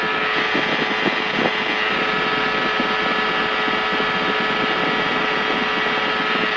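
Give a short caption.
FlightStar ultralight's engine and pusher propeller droning steadily in flight.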